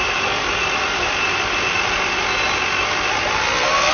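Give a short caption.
4050-size brushless outrunner motor driving a small homemade pump, throttled from an RC transmitter. It whirrs at low speed.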